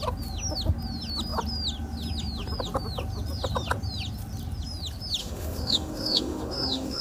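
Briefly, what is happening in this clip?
Chicks peeping steadily.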